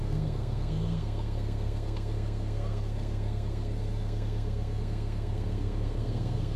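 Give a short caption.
Off-road 4x4 engine running with a steady low drone that barely changes.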